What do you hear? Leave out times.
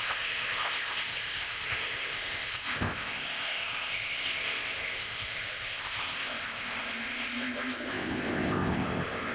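3D-printed M-Jet 30 RC jet pump running at the water surface: a steady hiss and splash of its water jet over the whine of its electric drive motor.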